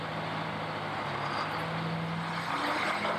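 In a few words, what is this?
sawmill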